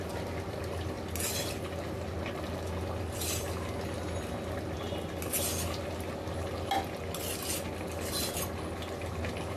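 Steel ladle scooping fried potatoes and oil out of a black iron kadai and tipping them into an aluminium pressure cooker: short metal-on-metal scrapes and clinks every couple of seconds, with one sharp clink about six and a half seconds in, over a steady low hum.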